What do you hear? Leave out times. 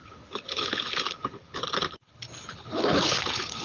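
Banana pseudostem being cut into with a machete and its wet, fibrous leaf sheaths pried and peeled away by hand. Irregular scraping and tearing sounds.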